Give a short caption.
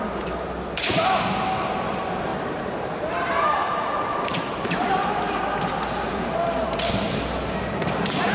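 Kendo bout at close quarters.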